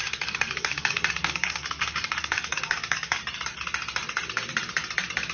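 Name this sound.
dog toy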